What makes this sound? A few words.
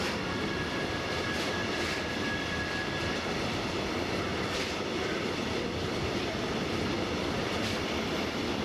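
train horn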